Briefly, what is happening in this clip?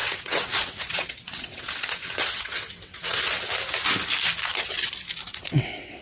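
Small clear plastic zip-lock bags of round diamond painting drills being handled and sorted, their thin plastic crinkling in irregular rustling bursts.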